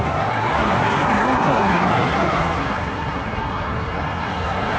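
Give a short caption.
Twin-engine turboprop aircraft passing low overhead on landing approach.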